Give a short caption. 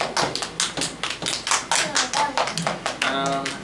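A quick, irregular series of sharp taps.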